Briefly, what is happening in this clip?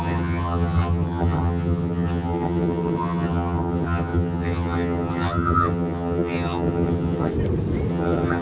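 Heavy wind buffeting on the microphone, a dense low rumble, with many short distant shouts and calls from players and spectators across the field.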